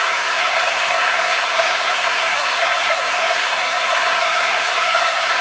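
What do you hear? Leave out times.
A steady mechanical whirr holding one constant pitch over a broad hiss, with no change in speed or level.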